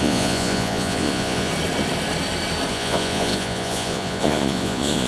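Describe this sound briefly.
Two diesel road locomotives, a GP40 and an SD unit, running slowly along the yard track: a steady low engine drone with a few short clicks, slowly fading as they pull away.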